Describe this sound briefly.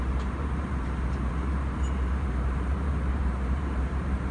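Airbus A320 cabin noise in cruise: a steady deep drone of engines and airflow.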